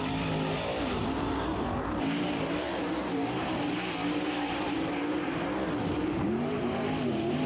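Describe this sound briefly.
Dirt late model race cars' V8 engines running hard around a dirt oval, their pitch wavering up and down as the drivers work the throttle through the turns and cars come and go past.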